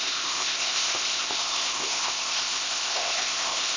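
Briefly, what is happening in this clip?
Raw chicken pieces frying in hot oil in an iron karahi, freshly added on top of onions: a steady sizzle.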